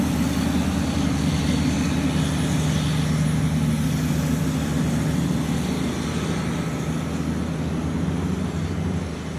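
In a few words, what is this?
logging truck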